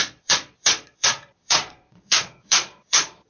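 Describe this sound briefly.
Hand pop-rivet gun squeezed over and over, setting rivets into a sheet-metal PC case panel.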